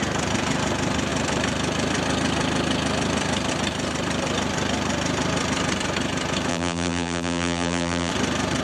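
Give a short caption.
1936 Allis-Chalmers tractor's four-cylinder engine idling steadily.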